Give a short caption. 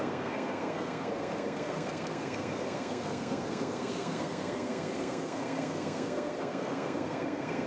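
Shinkansen 200 series bullet train moving along a station platform close by.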